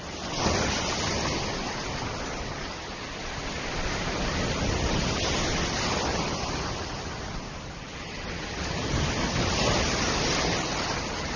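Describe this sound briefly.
Sea waves breaking and washing in shallow surf close by, a steady rushing that swells in surges.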